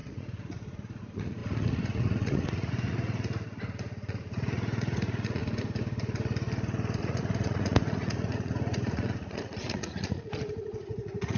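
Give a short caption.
Motorbike engine running steadily while riding at low speed.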